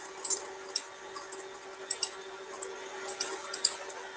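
Scattered faint clicks of a computer mouse over near silence, with a faint steady hum underneath.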